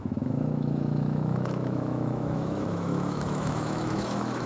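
A motor vehicle's engine running, a steady low drone that pulses rapidly at the start.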